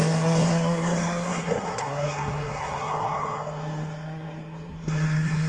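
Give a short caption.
Rally car engines held at high revs as the cars race past one after another, each pass ending in a sudden break to the next.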